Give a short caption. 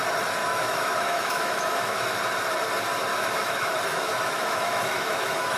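Metal lathe turning a part with coolant spraying.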